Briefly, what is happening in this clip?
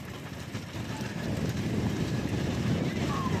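Wind rushing over the microphone and motorbike engines running, recorded from a moving motorbike, with voices over the noise.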